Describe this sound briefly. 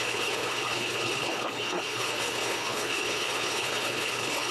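Table saw running and ripping a thick pine 2x8 board to width, the blade cutting through the wood over a steady motor hum.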